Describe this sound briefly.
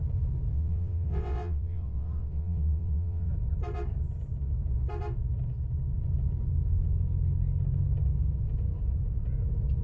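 Car driving on a rough road, heard from inside the cabin: a steady low rumble of engine and tyres.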